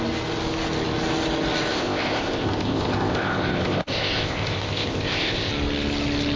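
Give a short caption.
A machine's steady droning hum.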